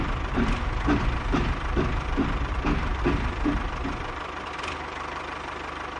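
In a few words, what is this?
tractor engine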